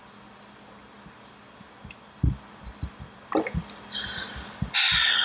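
A person drinking water from a tumbler: a few soft low thumps of swallowing and cup handling, then a short breathy exhale about a second before the end, the loudest sound.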